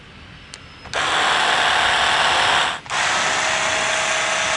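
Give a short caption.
SunJoe cordless pressure washer running: its electric pump motor gives a steady whine under the hiss of the water jet hitting the pavement.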